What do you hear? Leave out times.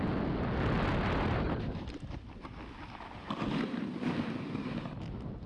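Wind buffeting a GoPro Hero 7 Black's microphone mixed with a snowboard scraping and sliding over packed snow during a descent.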